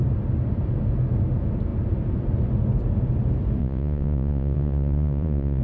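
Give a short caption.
Steady road and tyre noise from a car cruising at highway speed, heard inside the cabin: a constant low rumble with some hiss above it, unchanging throughout.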